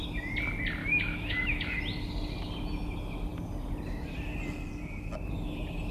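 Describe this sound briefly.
Several songbirds singing, short varied whistled phrases and chirps overlapping one another.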